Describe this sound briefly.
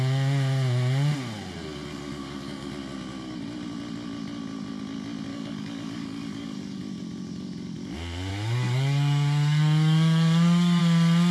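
Stihl MS 660 two-stroke chainsaw with a 42-inch bar cutting into a large oak trunk, its engine note wavering under load.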